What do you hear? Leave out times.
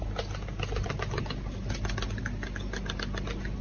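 Metal spoon stirring a drink in a small stainless steel mug: rapid, irregular metal-on-metal clinks, over a steady low hum.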